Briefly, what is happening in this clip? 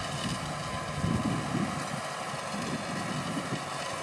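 Case IH Luxxum 120 tractor's four-cylinder diesel running steadily under load while it pulls a Gaspardo precision maize planter through a field, with a steady whine over the engine noise.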